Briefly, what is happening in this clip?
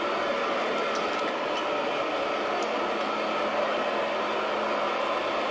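Minuteman 260 26-inch walk-behind auto scrubber running steadily as it scrubs a hard tile floor with red scrub pads: a constant, even machine drone with a steady low hum underneath.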